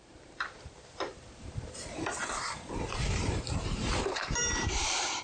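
Handling noise from test leads and their clips being set into a hard carrying case: a series of separate clicks and clinks, one ringing briefly near four and a half seconds in, over rustling and bumping from about one and a half to four and a half seconds in.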